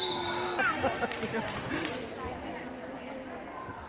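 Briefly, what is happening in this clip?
Spectators chatting and laughing in a school gymnasium.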